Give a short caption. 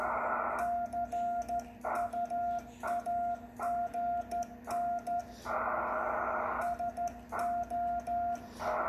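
Morse code sent on a 1963 Vibroplex Lightning Deluxe bug worked side-to-side as a sideswiper: a steady-pitched CW sidetone keyed in quick dits and dahs, with the key's contacts clicking. A steady low hum runs underneath.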